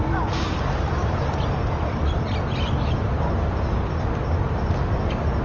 光復賞鳥綠地, Banqiao Dist., New Taipei City - Child and mother
In Riverside Park, Child and mother, Children are learning to roller blading, Traffic Sound, Firecrackers
Zoom H4n+Rode NT4
New Taipei City, Taiwan, 19 January, 14:51